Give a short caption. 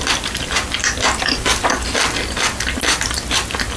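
Close-miked eating sounds: chewing and biting mouthfuls of spicy jjajangmyeon with squid and vegetables, with a metal spoon scraping and tapping the ceramic bowl. The sound is a dense run of small irregular clicks and crackles.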